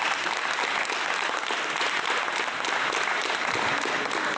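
Crowd of spectators applauding, many hands clapping in a dense, steady patter.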